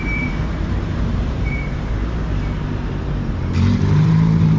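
Street traffic: cars going by at a crossing. Near the end a pickup truck pulls up close, and its engine hum comes in suddenly and stays loud.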